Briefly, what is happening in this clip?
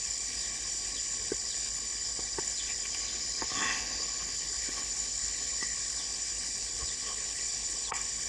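Steady chirring of crickets and other insects.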